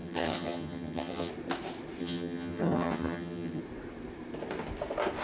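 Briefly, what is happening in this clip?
A metal spoon clinking, knocking and scraping against a mixing bowl and a mayonnaise jar as mayonnaise is scooped out, in irregular strokes with a few sharper knocks, over a faint steady hum.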